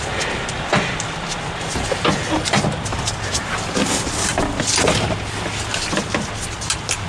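Irregular small clicks and knocks of hands pushing hoses, fittings and clips onto a carburetor, over a steady low hum.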